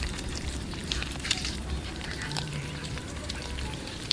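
Cats chewing small whole raw fish at close range: a quick, irregular run of wet clicks and crackles. A low steady drone is heard for about a second midway.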